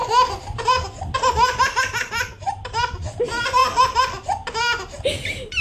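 A baby laughing hard in runs of quick, high-pitched bursts, with a drawn-out falling squeal at the end.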